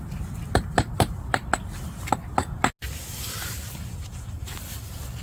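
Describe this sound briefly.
Bricklaying trowel tapping cement bricks to bed them level in mortar.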